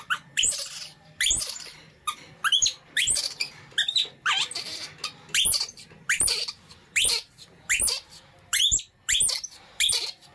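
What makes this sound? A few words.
monkey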